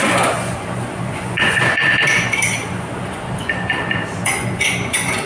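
Utensils and chopsticks clinking and tapping against ceramic plates and bowls while eating, a few clinks ringing briefly, in a cluster about one and a half seconds in and again near the end.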